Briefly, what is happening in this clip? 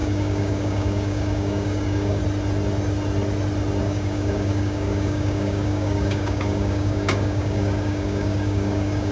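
Whirlpool Aqualine AWM1860 washing machine running steadily in its final spin stage: a constant motor hum with a light whir, and two faint ticks.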